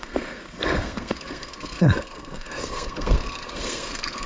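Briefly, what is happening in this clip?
Mountain bike rattling and clattering over a steep, rough trail.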